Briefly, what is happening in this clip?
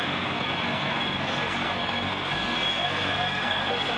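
CH-53 heavy-lift helicopter running, with the turbine engines' high steady whine over the rotor noise. The sound changes abruptly several times.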